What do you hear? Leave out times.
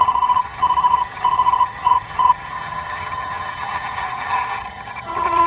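Electric RC helicopter's motor and speed controller giving a series of loud, evenly pitched beeps as the system arms, over steady background noise with a few knocks.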